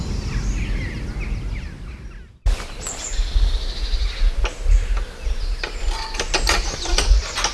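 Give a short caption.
Birds singing in short repeated phrases over a low rumble of wind on the microphone.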